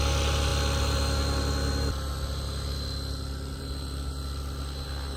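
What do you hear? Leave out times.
Electric Align T-Rex 600 DFC Pro RC helicopter hovering: a steady motor whine with the buzz of the rotor blades.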